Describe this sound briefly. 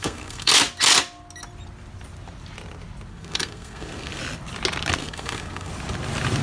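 A socket wrench on an extension loosening 12 mm camshaft bearing cap bolts: a few light clicks.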